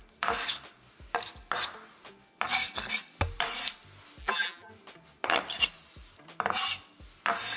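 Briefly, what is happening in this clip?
Large kitchen knife mincing diced pear, kiwi and strawberry on a wooden cutting board, each stroke knocking against the wood.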